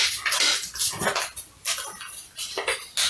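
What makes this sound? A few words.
paper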